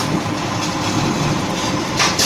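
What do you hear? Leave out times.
Electric chili grinder with a Hitachi motor running steadily while it grinds soaked whole chilies into paste. Sharp knocks come at irregular times, some single and some in quick runs of three to five.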